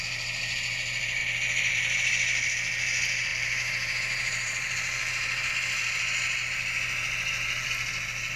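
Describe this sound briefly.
HO-scale model diesel locomotives running along the track, their small electric motors and wheels whirring steadily over a low hum.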